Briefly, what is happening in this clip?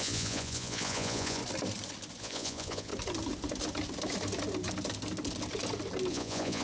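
Birmingham Roller pigeons cooing again and again, over a steady clatter of beaks pecking grain from a wooden feed tray.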